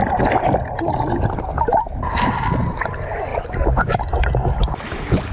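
Water splashing and bubbling right at a waterproof action camera as it dips under the lake surface and comes back up, with many short knocks and splashes.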